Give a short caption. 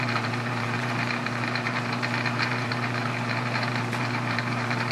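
Metal lathe running while a single-point tool cuts a square thread on the shaft: a steady low machine hum with a continuous noisy layer of gearing and cutting over it.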